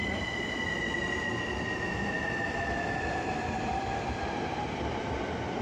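E231/E233 commuter EMU pulling out, its Hitachi IGBT VVVF inverter and traction motors whining over wheel and rail rumble. Several high tones slowly fall in pitch while a lower tone rises.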